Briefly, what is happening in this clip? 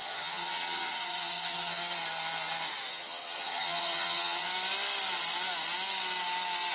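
Two-stroke chainsaw carving into a wood log, running at high revs.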